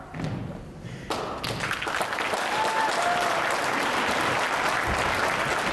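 Audience applauding. It starts suddenly about a second in and carries on steadily.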